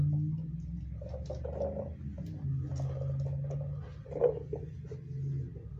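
A puppy chews and paws at a hard plastic treat-dispensing ball on a hardwood floor, making small scattered clicks and knocks. There is one louder knock about four seconds in.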